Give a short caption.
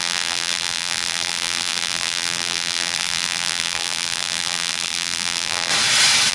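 Sliced red onions frying in coconut oil in a pan, a steady sizzle as they are stirred with a spatula, with occasional sharp taps of the spatula against the pan.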